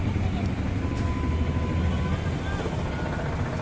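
Outdoor street ambience: a steady low rumble of traffic with faint, indistinct voices in the background.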